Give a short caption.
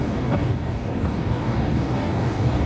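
Wheeled excavator's diesel engine running steadily under load as it moves its boom and slews, with a few brief high squeaks.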